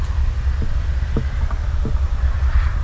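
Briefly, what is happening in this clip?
Low rumble of wind buffeting an action camera's microphone, with soft irregular thumps of footsteps as the camera is carried across grass.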